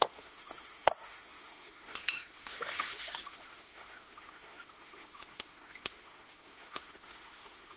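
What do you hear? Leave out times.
Shallow stream trickling steadily over rocks, with a few sharp knocks of a cleaver chopping fish on a wooden board.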